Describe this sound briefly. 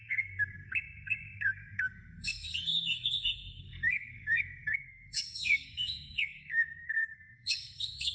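Cucak ijo (green leafbird) singing non-stop: one phrase after another of quick, descending whistled chirps, with only brief pauses.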